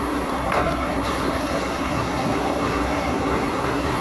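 Vegetables frying in a stainless steel wok with a steady rushing noise, and one sharp tap of a wooden spatula against the wok about half a second in.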